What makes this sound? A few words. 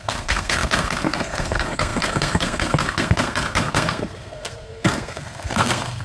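chopping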